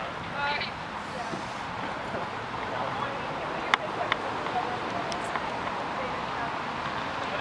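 Outdoor ambience of a sports field: a steady wash of traffic noise with distant voices of players, and a few sharp clicks, the loudest about three and a half seconds in.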